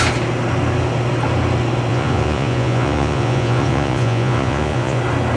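Steady low electrical hum of running aquarium pumps, with a lower throb that pulses on and off about once every three quarters of a second. A short sharp click about a third of half a second in.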